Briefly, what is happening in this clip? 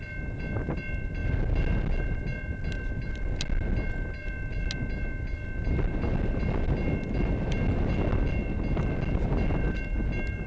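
Level-crossing warning bell ringing steadily as a train approaches.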